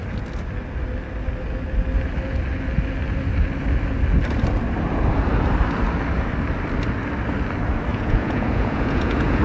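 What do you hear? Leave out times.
Wind rushing over the microphone of a moving e-bike, with steady road and tyre noise and a faint whine that rises and falls.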